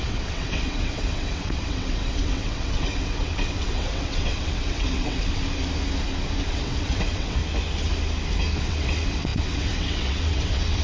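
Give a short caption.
Passenger coaches of a long train rolling past on the track.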